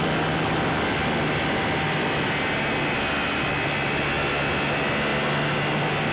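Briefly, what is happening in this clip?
Electric motor and propeller of a radio-controlled Super Cub model plane in flight, heard from the onboard camera: a steady whine with a low drone under heavy wind rush, loud and distorted. The pitch shifts a few times as the throttle changes.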